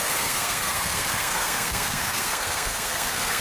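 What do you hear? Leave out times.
A dense swarm of hybrid magur catfish thrashing and splashing in shallow water as they feed on a heap of pellet feed, a steady churning splash like heavy rain.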